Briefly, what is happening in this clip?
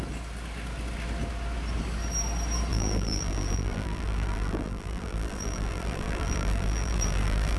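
Class 42 Warship diesel-hydraulic locomotive D832 Onslaught, with twin Maybach diesel engines, running as it draws slowly alongside at close range. The deep rumble grows louder as the engine room comes level.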